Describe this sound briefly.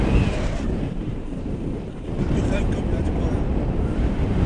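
Wind buffeting the camera's microphone during a tandem paraglider flight.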